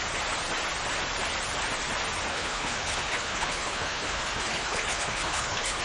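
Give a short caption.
A loud, continuous, unchanging rushing noise of the rain-like steady kind played to calm colicky babies.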